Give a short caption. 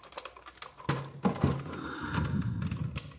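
Hard plastic clicking and rattling of a Nerf Retaliator blaster being handled, its orange dart clip and body parts pushed and fitted together by hand. The clicks come in quick irregular runs.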